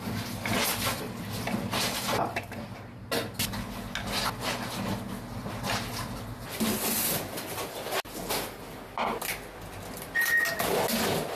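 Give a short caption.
Kitchen food-prep sounds: scattered clicks and knocks of a knife, utensils and dishes on a wooden cutting board and stone countertop, over a low steady hum.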